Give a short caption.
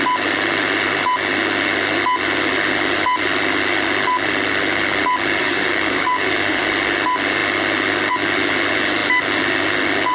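Shortwave radio receiving a time-signal station on 15000 kHz, which the uploader takes for the Colorado station.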